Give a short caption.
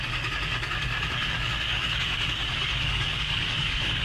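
Narrow-gauge coal-fired steam train running: a steady rush of moving-train noise that grows slowly louder.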